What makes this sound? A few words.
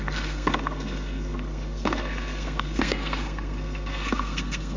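tennis ball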